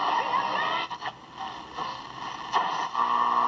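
The speaker of a General Electric C-403A AA5 tube radio puts out loud static hiss with wavering whistles as the dial is tuned across the AM band, turned up high. The hiss drops out briefly a few times. About two and a half seconds in, a steady hum-like tone comes through for about a second.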